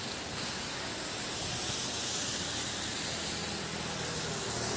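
Cars driving along a flooded road, their tyres hissing steadily through standing water, with a vehicle's engine coming up faintly in the second half.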